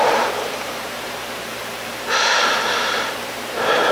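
A man breathing audibly while he holds an aimed air rifle steady before the shot, keeping his breathing controlled. A louder breath fades out at the very start, then two more breaths come about two and a half and four seconds in.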